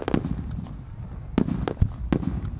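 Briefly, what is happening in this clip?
Aerial firework shells launching and bursting in rapid succession.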